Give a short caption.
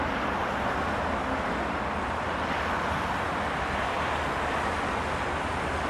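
2007 Komatsu WA320 wheel loader's diesel engine running steadily on a cold morning start.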